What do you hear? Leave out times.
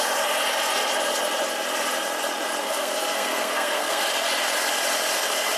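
Turbine engine and rotors of a large radio-controlled scale model Eurocopter EC-120 B Colibri helicopter in flight: a continuous turbine whine with several steady tones over rotor noise.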